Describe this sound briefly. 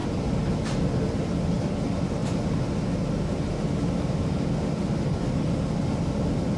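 A Stockholm Metro C20 train heard from inside the carriage while it runs: a steady low rumble of wheels on the rails, with a few brief clicks along the way.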